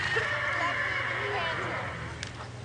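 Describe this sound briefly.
A horse whinnying.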